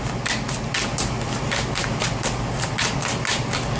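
A tarot deck being shuffled by hand: a rapid, uneven run of card clicks and slaps.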